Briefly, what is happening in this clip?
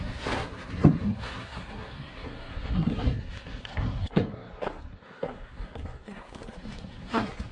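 Irregular steps on gravel, with a few louder knocks scattered through.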